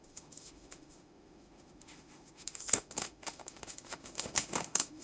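Thin clear plastic protective film crinkling and crackling in an irregular run as it is handled and peeled off a new smartphone, starting about two and a half seconds in, with only faint rustles before.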